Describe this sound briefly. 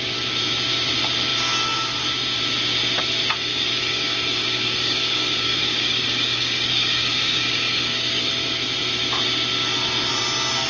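A few knocks of wood being handled on a table saw.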